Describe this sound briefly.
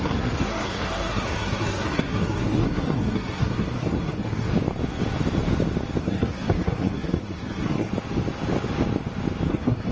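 ATR 42-600 turboprop's engine running steadily during pushback, a constant high turbine whine over a dense rumble.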